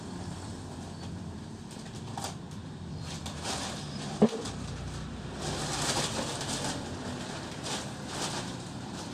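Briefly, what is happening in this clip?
A plastic bucket scraping into a heap of sand and sand being poured into sacks, in short rasping strokes over a steady rumble of road traffic.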